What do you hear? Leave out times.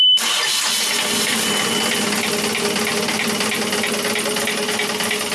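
Yanmar 40 hp marine diesel starting from cold after preheating: a high steady beep.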